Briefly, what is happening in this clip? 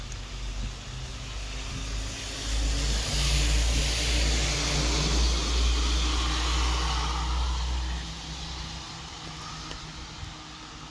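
Cars passing on a wet street, their tyres hissing on the road. Two pass-bys swell and fade.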